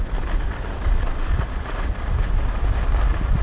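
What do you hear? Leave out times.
Wind rumbling on the microphone of a camera worn by a skier gliding down a groomed run, with the skis hissing over the snow.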